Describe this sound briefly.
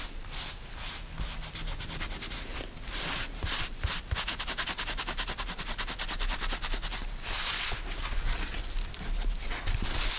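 Hand rubbing across damp eco-printed paper, rolling dried leaves and petals off the print: fast scratchy rustling with a few louder swishes.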